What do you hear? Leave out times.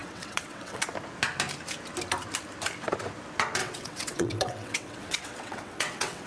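A cook's metal utensils clinking and tapping against cookware.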